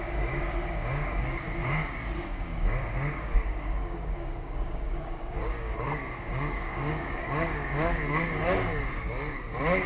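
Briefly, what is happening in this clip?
Snowmobile engine running under load, heard from on board.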